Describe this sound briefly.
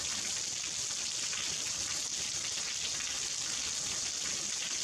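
Steady rain falling: an even, unbroken hiss, strongest in the high range, with faint patter of individual drops.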